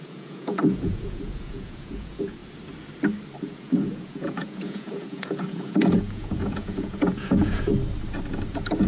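Water lapping and slapping against a plastic kayak hull, with irregular knocks. A deep wind rumble on the microphone comes and goes.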